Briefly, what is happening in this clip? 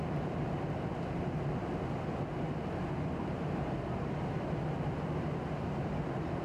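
Steady low drone of an airliner cabin in cruise: jet engine and airflow noise, even and unbroken.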